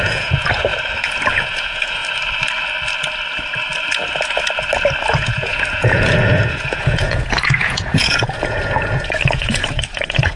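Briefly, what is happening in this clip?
Sea water splashing and gurgling in uneven bursts, with scattered knocks, over a faint steady hum.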